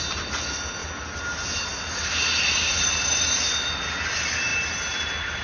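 Amtrak Southwest Chief passenger train pulling slowly out of the station, its steel wheels squealing in several steady high-pitched tones over a low rumble.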